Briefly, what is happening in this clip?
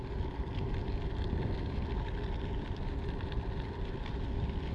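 Mountain bike rolling along a crushed-stone trail: steady tyre noise on the gravel mixed with wind rushing over the camera's microphone, with small rattles from the bike.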